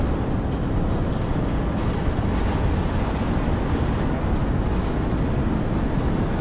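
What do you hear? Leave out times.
Heavy storm surf breaking and washing onto a shingle beach, with wind: a loud, steady rushing noise, heaviest in the low end.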